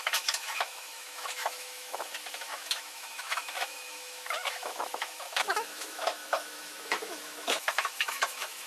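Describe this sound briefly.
Slatted wooden rack pieces being handled, giving irregular light wooden clicks and knocks with scratchy rubbing in between.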